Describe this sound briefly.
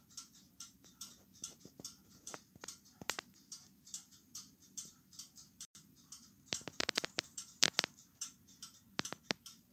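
A c.1700 Italian lantern clock's verge and crown-wheel escapement ticking steadily as the weight-driven going train runs.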